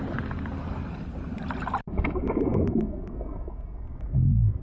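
Water sloshing and splashing as a hand releases a small sunfish into shallow water, with a short, louder low slosh about four and a half seconds in. The first two seconds hold a faint hiss that cuts off suddenly.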